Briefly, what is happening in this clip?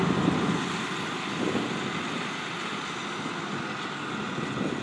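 Hi-rail truck's diesel engine running as it tows a loaded gondola car along the track, with steel wheels rolling and clicking on the rails.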